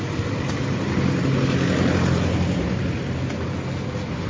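Street traffic: car and motorbike engines passing close by, with one engine growing louder a second or so in and then easing off.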